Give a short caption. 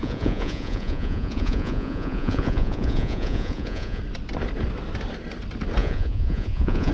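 Electric mountain bike ridden along a dirt forest trail: a steady low rumble of wind on the microphone, with tyres rolling over the ground and the bike clattering and rattling over bumps.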